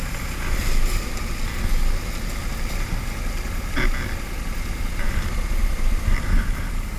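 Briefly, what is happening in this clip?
ATV engine running while riding a snowy trail.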